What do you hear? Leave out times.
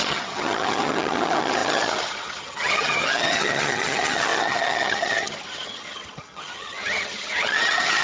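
Traxxas X-Maxx 8S brushless electric RC monster truck accelerating in repeated bursts of throttle through a muddy puddle: a rising electric motor and drivetrain whine with the hiss of water and mud spraying from the tyres.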